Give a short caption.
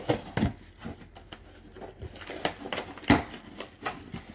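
A cardboard shipping box being opened with scissors: scraping, crinkling and a run of sharp clicks and knocks.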